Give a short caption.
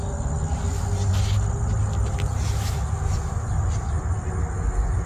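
Outdoor ambience: insects chirping in a steady high trill over a constant low rumble, with a few faint sharp clicks scattered through.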